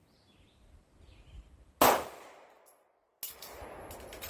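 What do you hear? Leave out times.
Sig P226 pistol shots fired one at a time, several sharp cracks each trailing off in a short echo.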